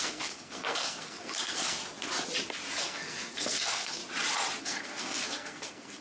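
Hand-work handling noise: irregular scraping, rustling and light clatter of paper cracker tubes being pushed into blue plastic ground-chakra wheel frames.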